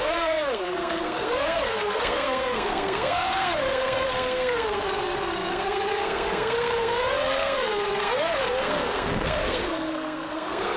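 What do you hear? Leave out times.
ZMR250 racing quadcopter's brushless motors and propellers whining as heard from the onboard camera, the pitch rising and falling constantly with the throttle, over a rush of wind.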